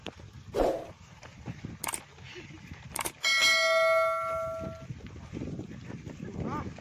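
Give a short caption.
Footsteps of several people running on a gravel track, with a few sharp knocks.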